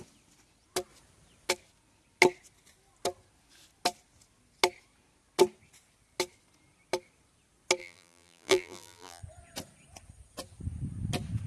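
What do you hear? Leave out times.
Small axe chopping into a log, hewing off the bark.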